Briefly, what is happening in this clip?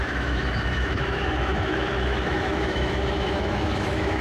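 The SeaLion 2000 catamaran car ferry's diesel engines running with a steady drone as it manoeuvres astern to dock, under a low rumble.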